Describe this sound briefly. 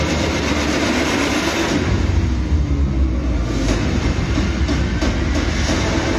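Loud show soundtrack over a hall's speakers.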